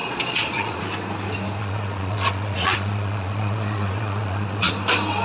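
Low steady hum of a hardener (blast) freezer's refrigeration unit running, with a handful of short sharp sounds over it: the loudest about two and a half seconds in, and two close together near the end.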